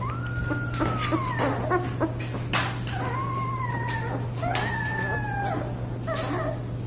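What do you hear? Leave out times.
Nine-day-old puppies squeaking and whimpering in many short, high, arching calls that often overlap.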